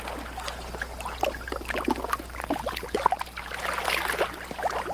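Small irregular splashes and lapping of shallow seawater stirred by green turtles at the surface, over a faint steady low hum.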